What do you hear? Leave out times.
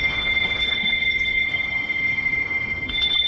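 Woodstock peace chime's hanging metal tubes ringing as it is swung by hand: a few high, clear tones that sustain and overlap.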